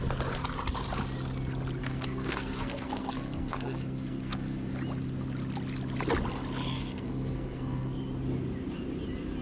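A steady low mechanical hum, like a motor running, holds under scattered small clicks and knocks, with a sharper knock about six and a half seconds in.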